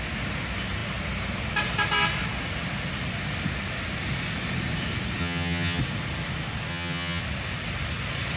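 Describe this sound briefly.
Steady road traffic noise, with engines running at a low rumble.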